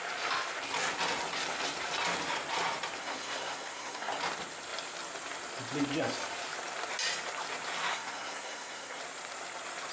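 Wooden spoon stirring risotto in a metal pot, with several scraping strokes against the pot, over the steady hiss and bubbling of the rice simmering in broth.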